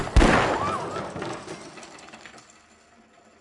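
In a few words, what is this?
gunshot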